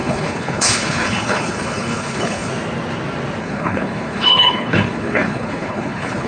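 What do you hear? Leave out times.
Diesel engine of a MAN NL323F Lion's City bus idling with a steady hum while stopped.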